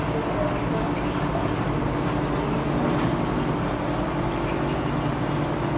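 Aquarium aeration running steadily: air stones bubbling, with a constant low hum from the equipment.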